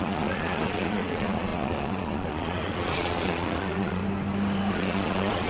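Distant jet ski engine running at a steady drone, with the wash of sea water around it.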